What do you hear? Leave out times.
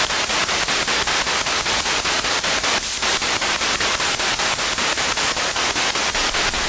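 Steady hiss of static from a homemade instrumental-transcommunication (spirit box) device, chopped in a fast, even pulse. It is the noise in which ghost hunters listen for spirit voices in answer to their questions.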